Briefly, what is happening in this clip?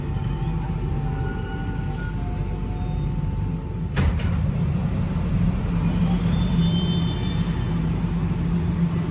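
Alstom NS-93 rubber-tyred metro train heard from inside the car, rumbling as it slows into a station, with faint high whines and squeals from the running gear.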